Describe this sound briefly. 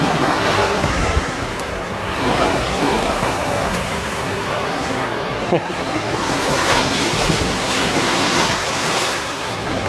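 Ocean surf breaking and washing up the beach, mixed with wind buffeting the microphone. The wash swells and eases gently throughout.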